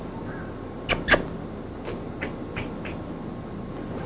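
A person making short, sharp kissing clicks with the lips to call a deer: two loud ones about a second in, then a few fainter ones at even spacing.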